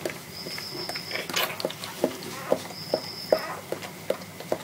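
Border collie puppies jostling together, with a quiet, irregular scatter of short squeaks, smacking mouth sounds and scrabbling.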